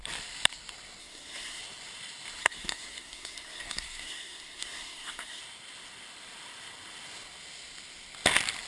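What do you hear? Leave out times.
Seawater splashing and rushing over a wrist-mounted camera in the surf.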